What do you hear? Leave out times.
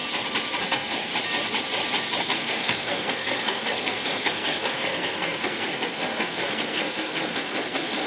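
Mikado steam locomotive working along the track: a steady hiss of steam with a fast, even pulse from the engine and wheels.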